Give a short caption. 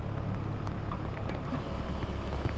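Steady outdoor ambience of light rain, with scattered close drops ticking over a low rumble.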